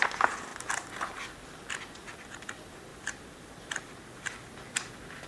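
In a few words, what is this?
paper pages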